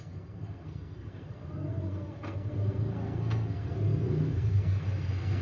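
Low rumble of a running motor vehicle engine, growing steadily louder, with a few light clicks of kitchen utensils.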